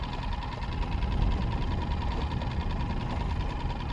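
Boat motor running steadily: a low rumble with a faint, steady whine above it.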